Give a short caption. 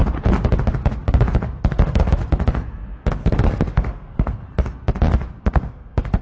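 Fireworks display.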